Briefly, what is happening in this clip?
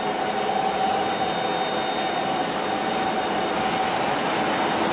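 Five-axis gantry CNC machine running, a steady mechanical whir.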